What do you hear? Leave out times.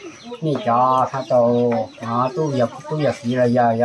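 An older man's voice chanting in drawn-out phrases held on a steady pitch.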